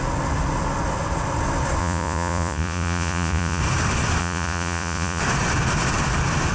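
Skoda Kodiaq driving along a road: a steady low rumble of tyre and wind noise. About three seconds in the noise dips briefly, then the hiss grows brighter.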